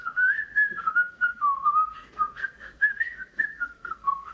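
A man whistling a tune, a quick run of short notes hopping up and down in pitch.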